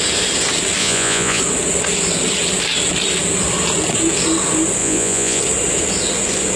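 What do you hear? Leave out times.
Insect chorus: a steady, high-pitched buzz throughout.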